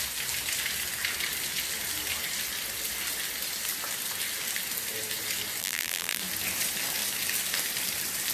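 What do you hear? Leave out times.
Heavy, constant rain falling without wind: a steady hiss with a dense ticking of individual drops.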